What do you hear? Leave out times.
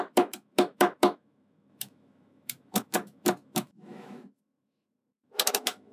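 Small neodymium magnet balls clicking sharply together as they are snapped into place one after another. The clicks come in quick runs broken by short silent gaps.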